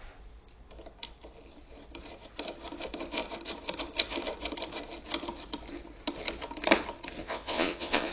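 Hand screwdriver turning screws down into the cover plate of a Gotway Nikola electric unicycle: a fast run of small scraping clicks and a faint squeak from the turning screw. It begins sparsely and grows denser and louder from about two and a half seconds in.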